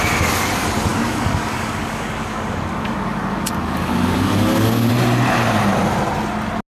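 Steady car-cabin background noise with a single sharp click about three and a half seconds in as a lighter is struck. Near the end a vehicle engine note rises and falls, then the sound cuts out abruptly.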